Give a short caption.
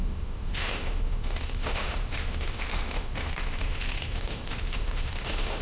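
Crinkly wrapping being handled in a kitchen.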